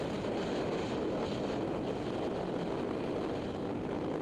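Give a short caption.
Single-cylinder four-stroke engine of a 2006 Yamaha YZ450F dirt bike running hard under load through sand. Later the throttle is rolled on and off, so the engine note rises and falls in repeated swells.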